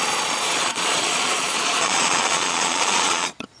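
Handheld gas torch flame hissing steadily against a padlock, heating it to melt through. The hiss grows louder about halfway through and cuts off suddenly shortly before the end.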